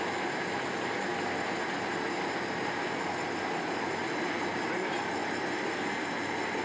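IMC-25 high-speed hydraulic thread rolling machine running: a loud, steady mechanical din from its motor, hydraulic unit and rolling dies.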